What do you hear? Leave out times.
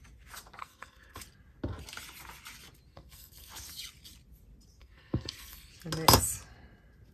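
Paper being torn along a steel ruler: an old book page ripped in a series of short pulls.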